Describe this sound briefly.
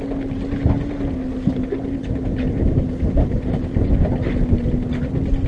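Outboard motor running steadily at low speed, a constant hum that wavers slightly in pitch, over a low rumble of wind and water. A few sharp knocks.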